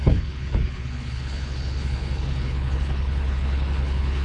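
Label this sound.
truck engine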